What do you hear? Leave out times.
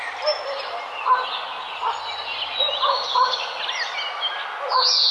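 Forest birdsong: many birds chirping and calling together over a steady hiss.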